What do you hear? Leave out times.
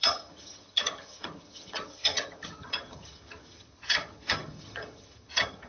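Ratchet wrench clicking in irregular short strokes while tightening the ball joint nuts on a front suspension, with a few sharp metal clinks.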